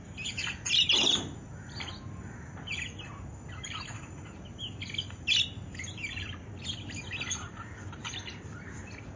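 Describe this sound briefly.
Budgerigars chirping and chattering in short, irregular high-pitched calls.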